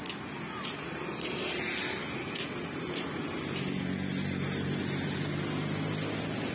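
Street traffic: steady road noise, with a motor vehicle's engine passing close by from about four seconds in, its low hum louder for a couple of seconds before fading.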